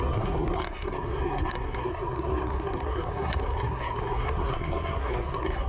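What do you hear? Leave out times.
Cannondale bicycle riding along a concrete path, heard from a camera mounted on the bike: a steady rolling hum with low wind rumble on the microphone, and frequent sharp clicks and rattles from the bike over bumps in the path.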